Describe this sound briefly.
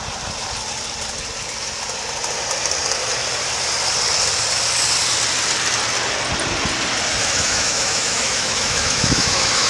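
Steady mechanical running noise of the garden railway's moving models, with a strong hiss, heard from a camera riding on a circling model plane.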